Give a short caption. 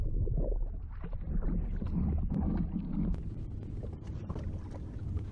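Lake water sloshing and lapping over a low hull-mounted camera at the waterline.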